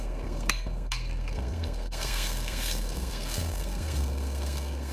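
Tomato juice sizzling in a hot pan as tomato paste is scraped in with a metal spoon, with two sharp clinks of the spoon in the first second or so. After that comes an even sizzle as the paste is stirred in with a wooden spoon.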